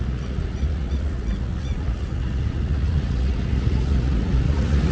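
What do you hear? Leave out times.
Motor vehicle engine running close by over a steady low traffic rumble.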